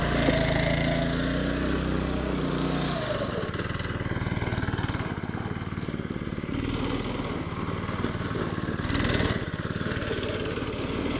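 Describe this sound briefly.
Homemade go-kart's small engine running hard as the kart spins donuts on dirt, its pitch wavering up and down with the throttle and dipping briefly a few times.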